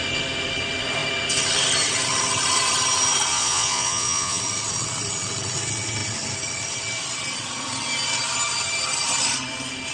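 Table saw blade spinning with a steady high whine, then cutting through a stacked block of glued-up wood from about one and a half seconds in. The cut eases off briefly near the end before the blade bites into wood again.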